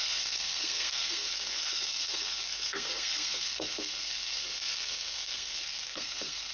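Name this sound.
stir-frying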